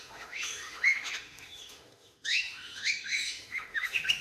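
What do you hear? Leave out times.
A flock of cockatiels chirping and calling over one another.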